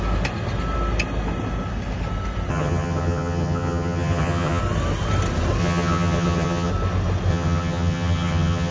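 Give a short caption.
Heavy diesel engine of earthmoving machinery running under load.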